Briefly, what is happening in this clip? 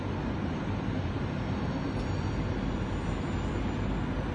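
Airliner cabin noise on approach: a steady low rumble of the engines and rushing air, heard from inside the passenger cabin.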